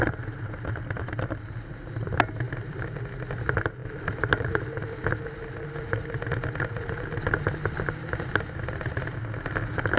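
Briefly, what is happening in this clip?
A car driving along, heard from a camera on the outside of the car: wind buffets the microphone over the low drone of engine and tyres.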